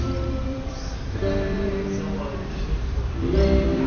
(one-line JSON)
{"title": "Köln, Maastrichter Str., backyard balcony - summer evening ambience", "date": "2013-07-17 21:10:00", "description": "neigbour's practising guitar, people on the balconies, swifts\n(Sony PCM D50, DPA4060)", "latitude": "50.94", "longitude": "6.93", "altitude": "57", "timezone": "Europe/Berlin"}